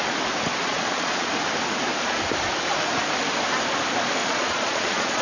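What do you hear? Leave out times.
Steady rush of a mountain waterfall cascading over rocks into a pool.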